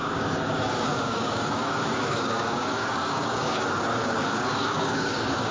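Propane roofing torch burning with a loud, steady rush as its flame heats rubber-modified bitumen torch-down membrane to melt it onto the roof.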